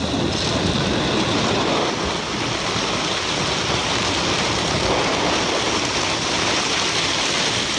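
Sheet of plywood pushed through snow and scraping along a concrete driveway: a loud, steady scraping hiss that stops suddenly near the end.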